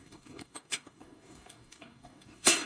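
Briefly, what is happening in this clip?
Bicycle rear hub freewheeling with the cassette off.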